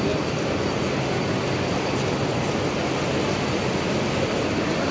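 Steady din of a busy railway station hall: the noise of a crowd moving through the concourse mixed with the rumble of trains.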